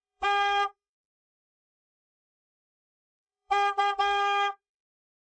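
Car horn of a 2006 Opel Corsa: one short honk, then about three seconds later three honks in quick succession, the last held for about half a second.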